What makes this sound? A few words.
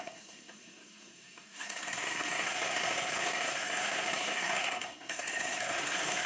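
steam engine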